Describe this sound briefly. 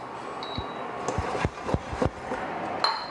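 Short high beeps from an induction cooktop's touch buttons as the heat is set.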